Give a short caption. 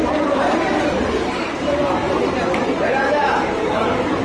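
Many people talking at once in a large hall: steady overlapping chatter with no single clear voice.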